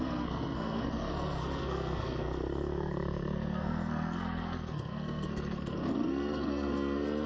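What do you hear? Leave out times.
KTM 300 two-stroke dirt bike engine pulling at low trail speed, the revs rising and falling in quick waves as the throttle is worked over rough, rocky ground.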